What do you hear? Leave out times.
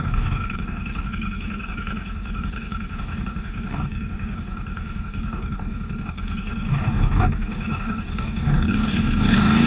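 Can-Am Outlander ATV's V-twin engine idling with a steady low throb and a few light knocks.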